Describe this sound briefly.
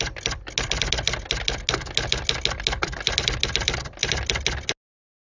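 Rapid typing on keys.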